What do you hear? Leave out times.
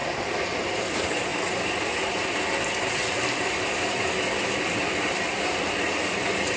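Steady mechanical hum and hiss that keeps an even level throughout.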